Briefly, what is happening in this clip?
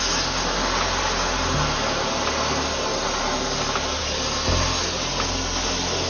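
Plasma cutter arc cutting steel plate on a Langmuir CNC plasma table.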